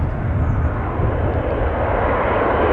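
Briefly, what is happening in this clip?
Bombardier Dash 8-400's twin Pratt & Whitney PW150A turboprops on landing approach.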